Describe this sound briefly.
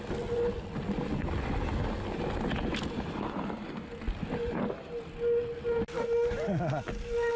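Mountain bike ridden fast down a dirt forest trail, picked up by a handlebar-mounted camera: constant rattle and rumble of tyres and frame over the ground.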